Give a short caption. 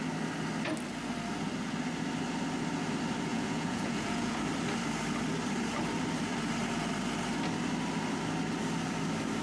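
Caterpillar backhoe loader's diesel engine running steadily.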